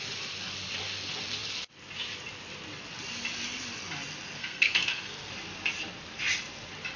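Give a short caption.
Tofu and vegetables sizzling in a hot wok as a metal spatula stirs and scrapes them, with scattered sharp scrapes and clinks of the spatula against the wok; the splash of added water is boiling off.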